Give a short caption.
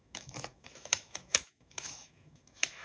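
Toy packaging being opened and handled: irregular sharp clicks and taps mixed with crinkling and tearing of plastic and cardboard.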